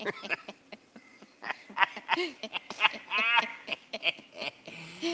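A man and a woman laughing in quick bursts, ending in a long drawn-out vocal note.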